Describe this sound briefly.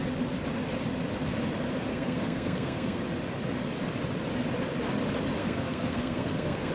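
Tank cars, flatcars and boxcars of a CSX manifest freight train rolling past, a steady rumble of steel wheels on the rails.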